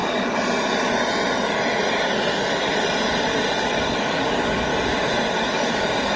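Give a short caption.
Gas torch flame burning with a steady, unbroken rushing noise as it heats a crucible of molten sterling silver.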